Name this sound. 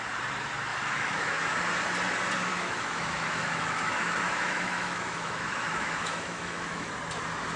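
dump truck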